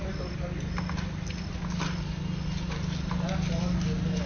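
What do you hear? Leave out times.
A small engine, likely a motorcycle's, running at a steady low idle.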